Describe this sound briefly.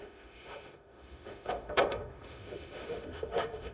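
Irregular metal clicks and clinks of a jackshaft bearing's clamshell flange halves and bolts being fitted by hand against a snowblower housing.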